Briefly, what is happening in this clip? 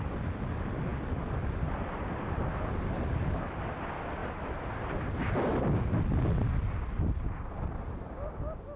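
Freefall wind rushing over the camera microphone during a tandem skydive, steady and loud.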